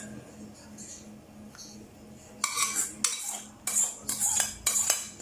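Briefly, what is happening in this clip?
Metal spoon clinking and scraping against a cooking pot as sauce is ladled out over a plated fish.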